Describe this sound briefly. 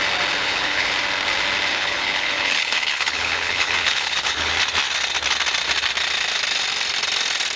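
Handmade RC scale model wood chipper (Wüst Hacker replica) running steadily, chipping branches fed into its infeed, an even mechanical clatter without a break.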